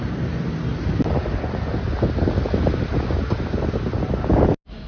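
Wind buffeting the microphone outdoors: a loud, gusty, low rumble. It cuts off abruptly near the end, leaving quieter room background.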